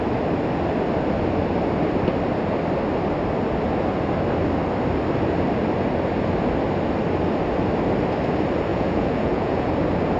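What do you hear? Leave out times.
Fast river water rushing through a narrow rock gorge: a steady white-water noise.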